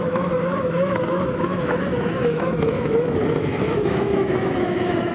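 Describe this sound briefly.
Turbine engine of the U-40 Miss Beacon Plumbing unlimited hydroplane running at speed, with a steady, slightly wavering whine over a noisy rush.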